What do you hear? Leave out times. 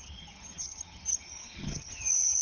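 Nestling songbirds begging.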